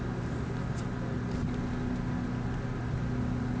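Steady low background hum, with a faint click about a second in and a soft knock a little after.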